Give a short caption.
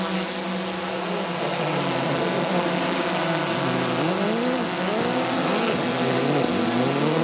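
DJI S900 hexacopter's electric motors and propellers humming steadily as it flies, with a thin high whine over them.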